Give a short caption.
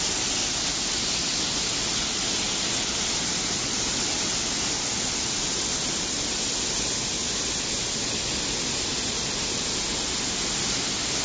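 Floodwater gushing out through the open spillway gates of a dam, a loud, steady rush of white water.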